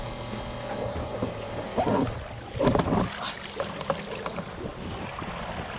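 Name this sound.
splashing water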